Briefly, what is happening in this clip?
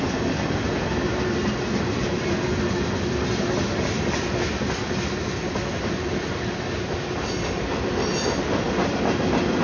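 Freight cars of a mixed freight train rolling past at steady speed.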